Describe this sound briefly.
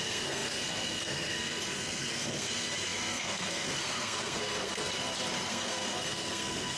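Radio-controlled Liebherr 956 model crawler excavator running, its hydraulic pump and motors giving a steady high whine as it tracks over dirt.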